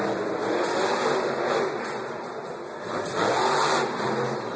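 Monster truck engines revving, the pitch rising and falling, with a louder burst of revving about three seconds in. The sound echoes around a stadium.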